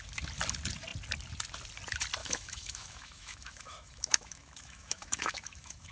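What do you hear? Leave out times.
Wet squelches, splats and small splashes of hands grabbing fish in shallow water and mud, coming as scattered short sounds with a few louder splats.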